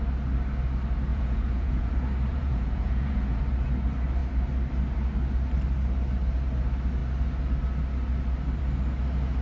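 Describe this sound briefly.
Steady low rumble of road traffic, with a running engine's hum.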